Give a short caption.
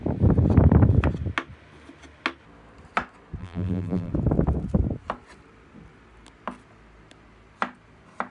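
Kitchen knife slicing garlic cloves on a wooden cutting board: sharp, irregularly spaced knocks of the blade on the board.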